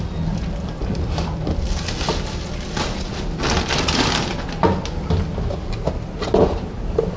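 A cardboard tool box being handled on a wooden tabletop: scattered light taps and rustles, with a sharp knock about two-thirds of the way through.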